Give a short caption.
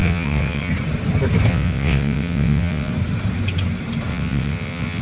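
Steady low rumble of road and engine noise inside a moving van's cabin.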